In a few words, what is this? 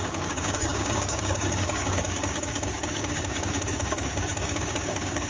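car engine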